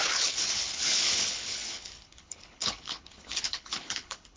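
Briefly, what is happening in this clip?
Gift paper being handled: a few light taps.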